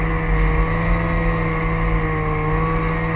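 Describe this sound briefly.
Snowmobile engine running at a steady cruising speed, one even drone over a low rumble.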